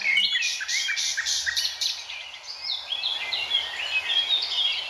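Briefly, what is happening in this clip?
A dense chorus of many forest birds chirping and calling over one another, with rapid trills coming in again and again.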